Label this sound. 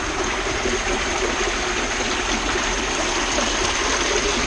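stream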